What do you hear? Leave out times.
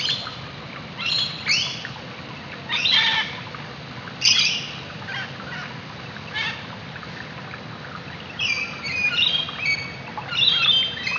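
Wild birds calling.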